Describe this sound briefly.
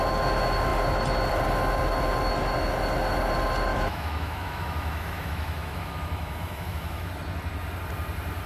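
Union Pacific diesel road-switcher locomotives running as they move slowly with a cut of freight cars.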